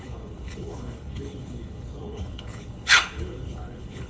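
A Boston terrier barking once, a short sharp bark about three seconds in.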